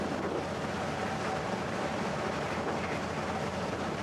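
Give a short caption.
Passenger ferry's engines running with a steady hum, with wind on the microphone out on the open deck.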